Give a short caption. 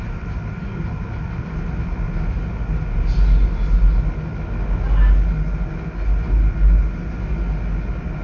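A steady low hum with faint constant higher whines underneath.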